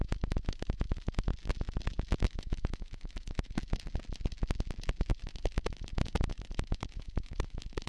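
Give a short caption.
Harsh noise wall: a loud, unchanging wall of distorted crackling static, heaviest in the low end, with no pitch, rhythm or change.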